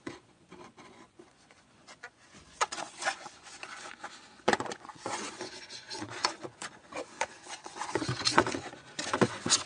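Cardboard packaging scraping and rubbing, with light knocks, as a pop filter is worked out of its folded cardboard box insert. It is fairly quiet for the first couple of seconds, then a busy run of scrapes and taps follows.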